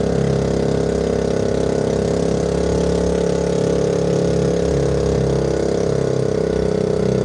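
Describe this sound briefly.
Engine of a motorized outrigger boat (bangka) running at a steady speed, one even drone that does not change, under a constant hiss of water rushing past the hull.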